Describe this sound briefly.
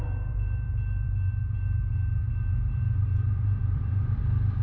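Two diesel locomotives heading a freight train pass at speed, with a steady low engine rumble.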